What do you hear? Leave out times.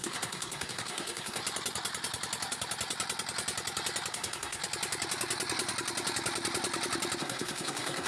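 Single-cylinder diesel 'Peter engine' running steadily while it drives a tube-well water pump, with a fast, even chugging knock.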